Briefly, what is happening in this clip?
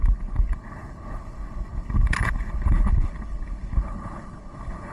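GT Peace 9'r steel hardtail mountain bike rolling down a dry dirt singletrack: tyres on dirt and the bike rattling, with wind on the microphone.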